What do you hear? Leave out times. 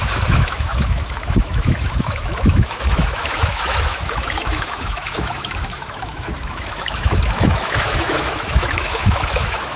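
Water rushing and splashing past the stern of a Sadler 290 sailing yacht under way, a steady hiss with irregular low rumbling swells of wind buffeting the microphone.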